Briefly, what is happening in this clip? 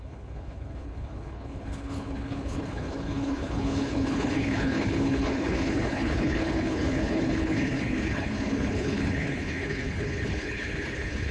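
Loaded coal train hauled by three diesel-electric locomotives, two Pacific National 90 class (GE Cv40-9i) and an LDP class, approaching and passing.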